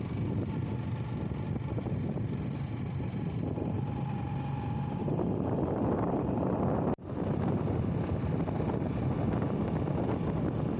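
Motor vehicle running at road speed, with wind rushing over the microphone. The sound drops out for a moment about halfway through.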